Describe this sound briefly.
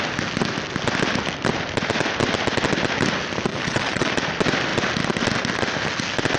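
Fireworks going off without a break: dense, overlapping bangs and crackling from shells bursting overhead and batteries firing from the ground.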